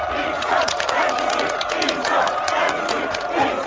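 A crowd cheering and chanting the Mandarin slogan 'Taiji department will win', many voices overlapping, with scattered claps.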